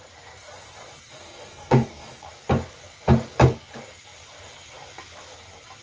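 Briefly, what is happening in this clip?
Cooking utensils knocking and tapping against a metal pan on a cooking pot as batter is ladled and spread.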